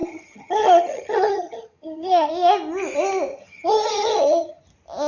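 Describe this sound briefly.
Toddler laughing and babbling in high-pitched bursts with short pauses between.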